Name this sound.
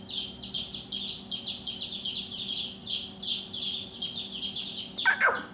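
chirping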